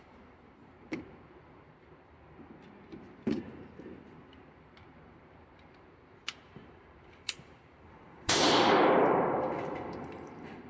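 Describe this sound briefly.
GSG 1911 .22LR semi-automatic pistol being fired: a single shot.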